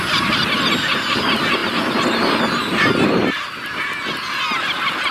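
Colony of kelp gulls calling, a dense chorus of many short overlapping calls with no let-up.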